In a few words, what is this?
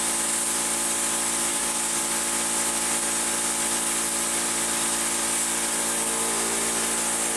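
spray gun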